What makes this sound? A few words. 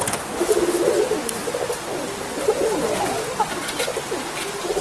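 pigeon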